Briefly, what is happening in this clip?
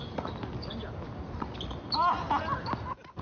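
Tennis balls struck by rackets and bouncing on a hard court: a few sharp knocks spread through, starting after a short quiet opening.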